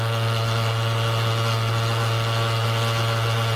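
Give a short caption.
IGEBA TF35 pulse-jet thermal fogger running.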